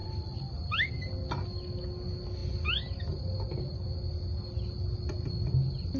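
Steady high-pitched drone of insects, crickets or cicadas, throughout. Two short rising chirps stand out, about half a second in and again about two and a half seconds in, with a few faint clicks between them.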